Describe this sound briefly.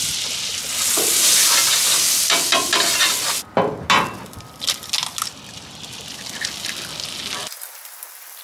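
Butter and food sizzling on the hot flat-top steel griddle of a Traeger Flatrock, with a few sharp utensil clicks and scrapes.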